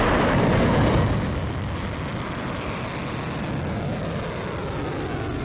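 Qased satellite launch rocket lifting off: a loud, dense rocket-engine roar, strongest in the first second and a half, then steadier and a little weaker as the rocket climbs away.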